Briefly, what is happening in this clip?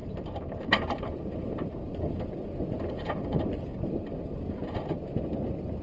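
Yacht's roller furler turning as the genoa is rolled in, giving scattered mechanical clicks over a steady low rushing of wind and water.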